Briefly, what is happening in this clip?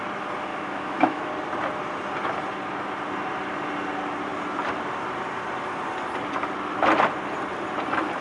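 Tractor engine running steadily while digging.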